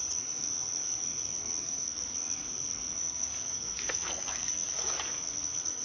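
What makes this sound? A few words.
water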